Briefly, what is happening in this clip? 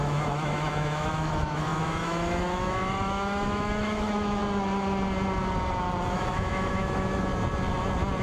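Single-cylinder 125cc two-stroke TaG kart engine, recorded onboard, running at racing revs. Its note drops several times as the driver lifts for corners and climbs again on the straights.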